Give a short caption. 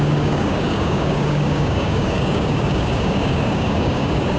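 E6-series Shinkansen coupled to an E5-series set, moving along the platform with a steady rolling and running noise.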